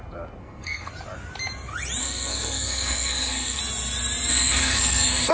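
Small quadcopter drone's propeller motors spinning up about one and a half seconds in, rising quickly to a steady high whine as it lifts off. Near the end a loud wavering vocal cry cuts in over it.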